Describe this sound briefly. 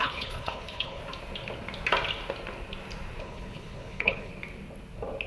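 A puri deep-frying in hot oil: faint, irregular crackling and popping, with a few sharper pops.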